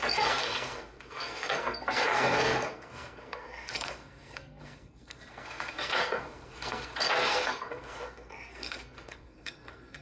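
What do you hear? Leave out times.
Hand loom being woven on: a shuttle is thrown through the shed, the beater is pulled against the cloth, and the shafts are changed for the next pick.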